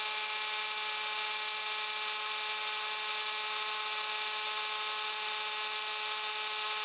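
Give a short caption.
ShopBot CNC router's variable-speed router spinning a 1/8-inch carbide end mill as it mills a shallow inset into steel plate: a loud, steady, high whine over a grinding cutting noise.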